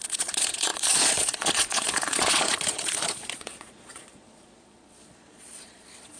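Crinkly plastic card-pack wrapping handled and crumpled by hand for about three seconds, then a few faint rustles.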